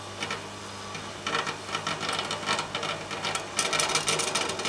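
Microwave oven transformer humming steadily under high-voltage load while feeding a fluorescent tube. Around one and a half seconds in, a rapid crackling buzz of arcing sets in and grows louder near the end.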